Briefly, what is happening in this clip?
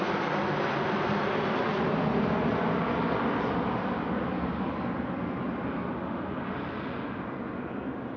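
Boeing 737-200F's two Pratt & Whitney JT8D turbofan engines at take-off power as the jet climbs out past and away.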